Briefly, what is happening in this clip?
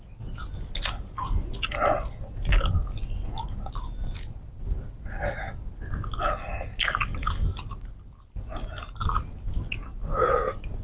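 Big League Chew bubble gum being chewed with the mouth open, giving irregular wet smacks and clicks.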